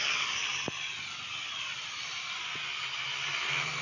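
Toy quadcopter's small electric motors and plastic propellers spinning close up, giving a steady high-pitched whine with a slight waver in pitch.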